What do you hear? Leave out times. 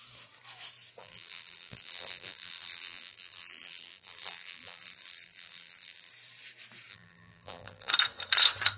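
Close-up crackling, scraping and rubbing of household objects, made to stand in for sounds inside a cell.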